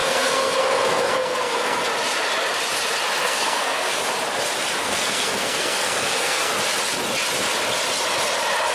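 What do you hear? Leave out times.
Freight train of tank wagons hauled by an electric locomotive passing close by: a steady rumble of wheels on rail with rapid clicking as the wagons cross rail joints.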